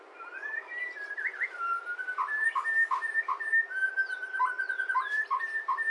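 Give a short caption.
White-rumped shama singing.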